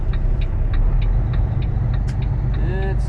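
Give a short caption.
Semi truck's diesel engine running steadily, heard inside the cab.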